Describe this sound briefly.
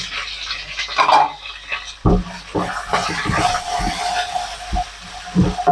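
Spatula stirring and tossing sliced onions with peanuts, cashews and chillies in hot oil in a wok, the oil sizzling.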